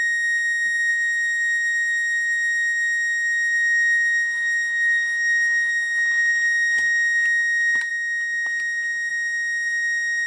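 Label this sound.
motor coil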